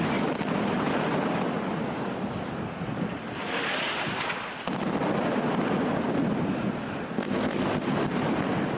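Airstrike on a high-rise building: explosions and the dense rumble of the blast and falling debris, with a brighter, hissing surge about halfway through.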